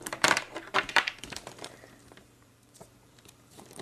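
Small plastic Gormiti figures clattering and rattling against each other as a hand rummages through a cardboard box full of them. A dense run of clicks in the first second and a half, then a few scattered clicks.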